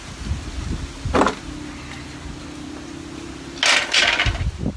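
Metal knocks and clanks of a steel license plate relocation bracket being fitted onto a Jeep Wrangler's spare tire carrier: a knock about one and a half seconds in, then two sharp clanks in quick succession near the end, over a low steady hum.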